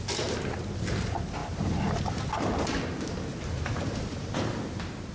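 Scuffs and scattered light knocks of someone clambering about among the steel bracing inside the tank, the loudest knock about two and a half seconds in.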